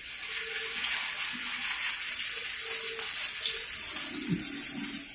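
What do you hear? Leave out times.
Potato pancake batter and onions frying in hot oil in a skillet: a steady sizzling hiss with small crackles and pops throughout.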